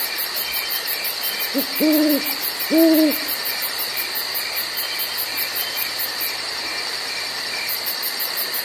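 Night forest ambience: an owl hooting twice, a short and a long hoot about one and a half seconds in, then another about three seconds in, over a steady hiss of night insects with a regular high chirp about twice a second.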